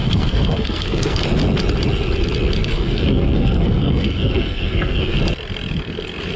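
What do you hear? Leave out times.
Gravel bike being ridden over loose gravel and dirt: steady tyre noise with rattles and knocks from the bike, and wind on the handlebar-mounted camera's microphone.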